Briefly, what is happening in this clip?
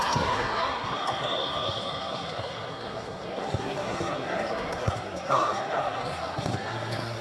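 Indoor volleyball play in a large hall: the ball being struck and bouncing on the court, sneakers squeaking, and players calling out.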